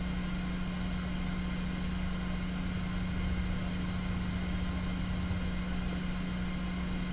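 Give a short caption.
Water flow noise through a balancing valve held at 200 kPa (2 bar) differential pressure: a steady hiss over a steady low hum.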